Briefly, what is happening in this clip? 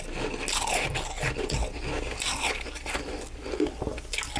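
Close-miked chewing and crunching of ice in the mouth: a steady crackle of small crunches with a few louder cracks.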